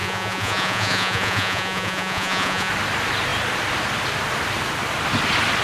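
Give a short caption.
Outdoor city-park ambience: a steady even hiss with a low steady hum underneath and a few faint high chirps.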